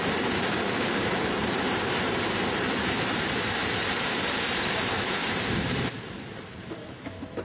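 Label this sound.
noise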